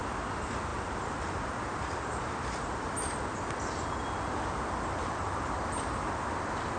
Contención Island Day 6 inner northeast - Walking to the sounds of Contención Island Day 6 Sunday January 10th
The Drive Moor Crescent Moorfield Lodore Road
Stood back from the edge of open grass
still
I am not obvious
a dog noses by then sees me
and freezes
then barks
to be chastised by its owner
England, United Kingdom, January 2021